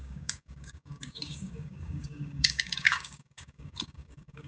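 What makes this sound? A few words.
slime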